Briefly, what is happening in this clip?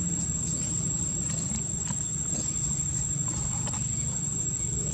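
Steady high-pitched insect drone over a low steady hum, with faint scattered ticks.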